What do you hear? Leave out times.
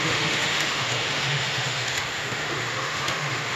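Late-1940s Pennline HO-scale model of a PRR T1 steam locomotive running on the track with its passenger cars: a steady whirring hiss of the model's motor, gearing and metal wheels rolling on the rails, with a faint low hum beneath.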